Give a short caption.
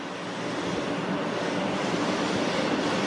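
A 500 series Shinkansen train pulling away from the station platform, its cars rolling past and gathering speed, with steady running noise from wheels and motors.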